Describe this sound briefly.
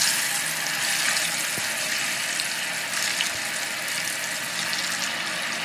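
Tofu strips deep-frying in a saucepan of oil.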